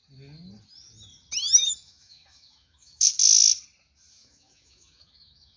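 Caged grey-headed goldfinch calling: soft high twittering, with a burst of quick sweeping notes about one and a half seconds in and a loud, harsh call about three seconds in.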